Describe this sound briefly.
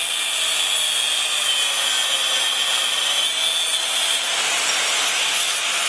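Electric angle grinder biting into a metal rod and throwing sparks, running steadily under load with a high whine.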